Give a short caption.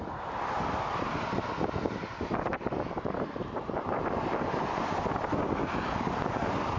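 Wind rushing over the microphone of a moving bicycle.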